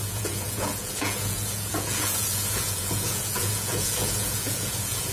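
Wooden spatula stirring and scraping goat curry in a stainless steel pot, with scattered knocks of the spatula against the pot, the loudest about a second in, over a faint sizzle. A steady low hum runs underneath.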